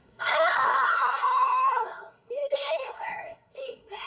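A sharp crack as a mini hockey stick hits a small ball, right at the start, then a child's long held yell of excitement lasting about two seconds, followed by more excited shouting.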